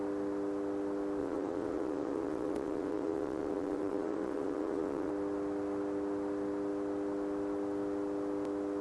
Ленинский пр-т., Москва, Россия - Near the transformer substation
Night. Quietly. Spring. Yard. You can hear the transformer substation humming.
16 May, 01:10